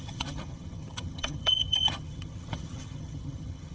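Lumos smart bike helmet giving two short, high beeps in quick succession as its firmware update finishes. A few faint clicks sound around them.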